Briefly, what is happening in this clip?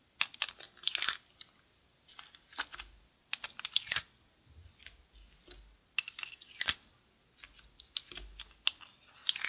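Slime being kneaded and stretched by hand, making irregular sharp sticky clicks and crackling pops.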